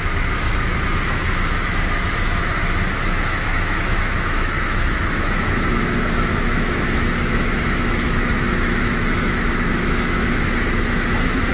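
Steady drone of high-pressure washing equipment, with hissing water spray from hoses and brushes on a trailer's side and a high whine running through it. A lower hum joins about halfway in.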